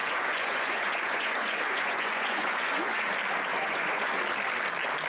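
A crowd applauding steadily, dense even clapping.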